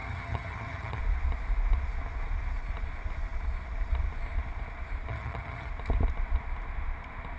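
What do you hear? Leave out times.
Steady rushing of wind and road noise on a handlebar-mounted GoPro riding a road bike along a paved path, with a low rumble underneath. Two knocks stand out.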